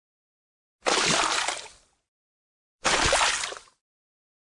Kicking off big ice chunk into the water on flooded path it the woods. Recorded with Sony PCM M10 internal mics.